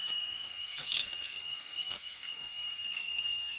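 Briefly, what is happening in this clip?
Aerosol can of high-temperature paint spraying: a steady hiss with a thin whistle, with two brief louder spurts.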